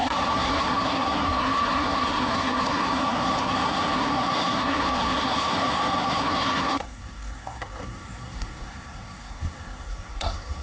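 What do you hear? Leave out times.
An electric blower runs steadily, fanning the charcoal forge, with a held whine.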